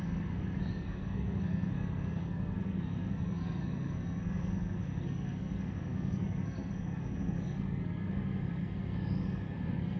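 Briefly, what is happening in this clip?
Diesel engines of a river towboat pushing a string of barges: a steady low rumble.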